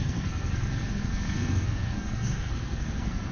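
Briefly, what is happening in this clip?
Royal Enfield Himalayan motorcycle engine running at idle, a steady low note with a few faint clicks.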